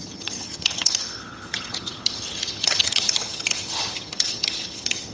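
Thin packaging crinkling and tearing, with scattered sharp ticks and the loudest tick about half a second in.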